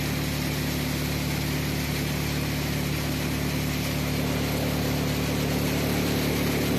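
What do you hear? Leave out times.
Four-fan multicrop thresher running steadily while threshing chickpeas.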